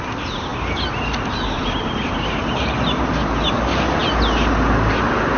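A bird calling with a scattered series of short, high chirps, over steady background noise.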